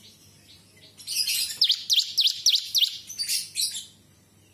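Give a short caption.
Yellow-bellied prinia (prenjak lumut) singing.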